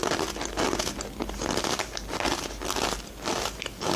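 Close-miked chewing of very hard rye-bread croutons (Tri Korochki sukhariki): a run of irregular, crisp crunches.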